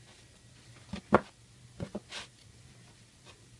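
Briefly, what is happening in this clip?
Long knife sawing through a cake layer on a plastic cutting board: faint, irregular scratchy strokes.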